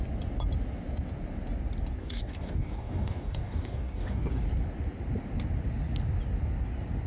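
Wind rumbling on the microphone, with scattered clinks of a metal spoon against a metal cooking pot as noodles are ladled out.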